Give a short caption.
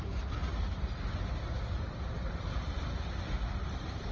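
Empty centerbeam flatcars of a freight train rolling past, a steady low rumble of wheels on rails.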